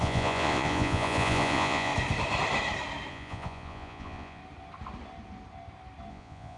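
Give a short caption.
Two Tobu electric trains going by on adjacent tracks.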